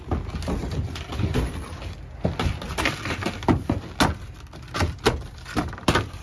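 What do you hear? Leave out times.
Ski boots and skis knocking, clunking and scraping on a snow-covered wooden deck as a skier steps into his bindings and slides along the boards: a run of irregular sharp knocks with scraping between them.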